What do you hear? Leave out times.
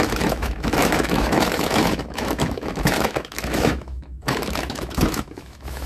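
Crinkly packaging crumpling and rustling as it is handled, in long runs with a few brief pauses.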